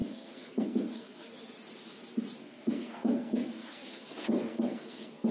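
Marker pen squeaking on a whiteboard in a string of about a dozen short, irregular strokes as a word is handwritten.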